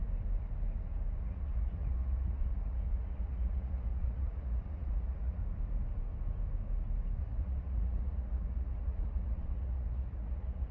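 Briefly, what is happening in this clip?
Steady low rumble of a large container ship passing close by under way into port, with a faint steady hum above it.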